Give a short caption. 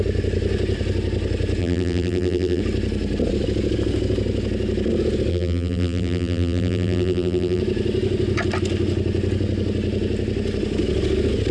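Yamaha Ténéré 700's parallel-twin engine running steadily under way.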